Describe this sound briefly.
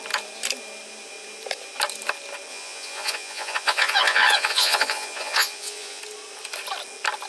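Sharp plastic clicks and taps from handling a plastic child-safety cabinet latch and fitting it inside a wooden drawer.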